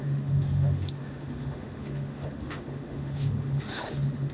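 Animal-shelter kennel room ambience: a low hum that comes and goes, scattered small clicks and ticks, and a short rushing noise about four seconds in.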